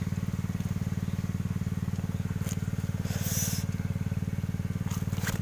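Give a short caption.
Small engine running steadily at a constant throttle, a fast even low hum.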